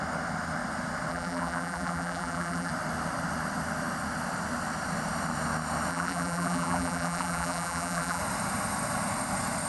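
Let L-410 Turbolet's twin turboprop engines at take-off power as the aircraft makes its take-off run, a loud steady engine noise with a thin high whine over it. The noise swells slightly about seven seconds in.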